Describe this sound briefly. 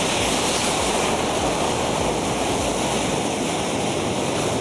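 Burning matchstick-powered jet: a loud, steady rushing hiss of flame blasting from the packed drum of matches.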